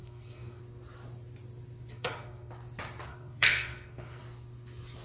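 Plastic palm rest of a Lenovo IdeaPad 310 laptop being pressed down onto the base, its clips snapping into place with two sharp clicks, one midway and a louder one about a second later, over a steady low hum.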